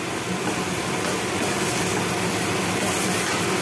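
Wooden spatula stirring and scraping fried tiwul (cassava rice) around a nonstick frying pan, the rice frying steadily. A few sharp knocks of the spatula against the pan come through.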